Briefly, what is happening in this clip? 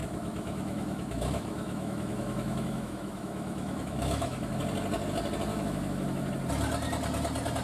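A loaded light dump truck's diesel engine works under load through deep mud, its revs surging and easing several times.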